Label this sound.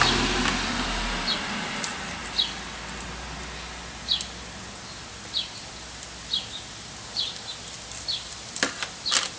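bird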